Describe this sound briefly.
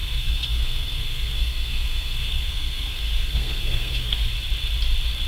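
Dell Precision WorkStation 350 desktop computer running during boot, its cooling fans giving a steady low hum with a thin high tone above it, and a few faint ticks.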